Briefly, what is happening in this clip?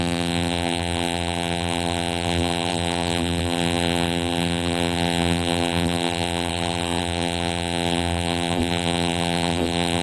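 An engine running at a steady speed.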